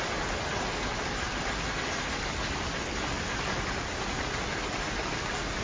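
Steady, loud rain-like hiss with no pitch or rhythm, unchanging throughout.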